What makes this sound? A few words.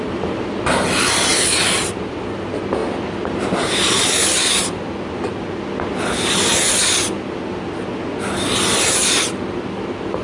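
cabinet scraper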